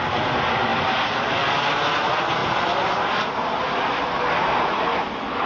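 Blue Angels F/A-18 Super Hornets in four-ship diamond formation passing with landing gear down, their GE F414 jet engines making a loud, steady roar with a faint whine.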